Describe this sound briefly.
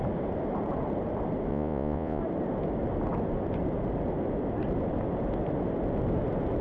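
Waterfall rushing: a loud, steady noise of falling water.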